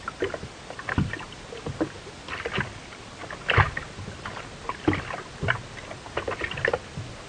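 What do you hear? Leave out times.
Small waves slapping against the hull of a racing powerboat lying still on choppy water.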